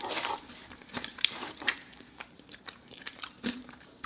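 Close-miked mouth sounds of chewing a crisp deep-fried taco: a louder burst of crunching in the first half-second, then scattered sharp crunches as the chewing goes on.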